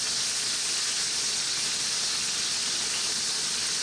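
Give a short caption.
Bone-in steaks sizzling steadily in a 12-inch Lodge cast-iron skillet, with butter and garlic frying in the pan fat beside them: the final high-heat sear of a reverse sear.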